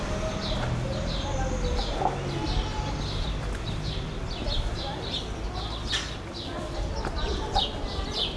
Mea Shearim, Jerusalem, Israel - Rekach alley, mea shearim
soundwalk through the alley - contains a snippet of conversation in yiddish and children playing at a pretend wedding.